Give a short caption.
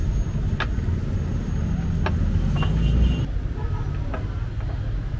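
Road traffic.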